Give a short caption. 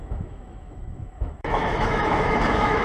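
Southern electric multiple-unit train running through the station with a rumble and a faint whine that slowly falls in pitch.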